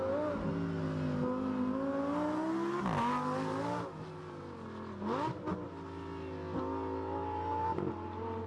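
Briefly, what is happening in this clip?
Lamborghini Huracán STO's 5.2-litre V10 revving hard on the move through repeated gear changes. The pitch climbs and drops sharply at each shift, with falling sweeps as it slows, and sharp cracks from the exhaust at several points.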